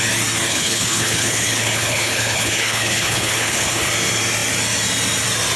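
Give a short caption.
Vacuum cleaner running steadily with its dusting-brush attachment being worked over a tower fan's grille to suck out dust.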